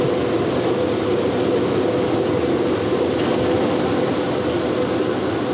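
WEMS-800 brush-roller vegetable washing and peeling machine running with a load of potatoes: a steady mechanical drone with a constant hum from its motor-driven brush rollers.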